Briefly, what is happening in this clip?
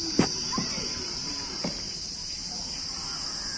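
Steady, high-pitched drone of an insect chorus.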